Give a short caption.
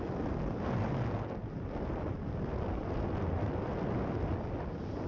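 Heavy wind buffeting the microphone of a kitesurfer's camera, mixed with water rushing under the kiteboard as it rides across choppy water.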